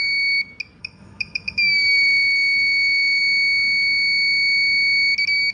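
Buzzer of a home-made Arduino flame alarm sounding one high, steady tone. It breaks into a few short stuttering beeps about a second in, holds unbroken for about three and a half seconds, then stutters again near the end. It sounds whenever the flame sensor detects the candle flame and cuts in and out as the detection flickers.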